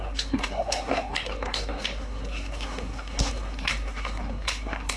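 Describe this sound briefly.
Close-miked eating of chicken-curry legs by hand: steady chewing and biting, with many wet mouth clicks and smacks.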